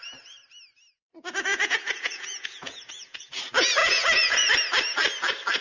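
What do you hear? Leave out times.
Human laughter.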